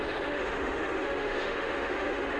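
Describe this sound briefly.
Emove Cruiser electric scooter riding along: a steady hum from the motor and tyres on asphalt.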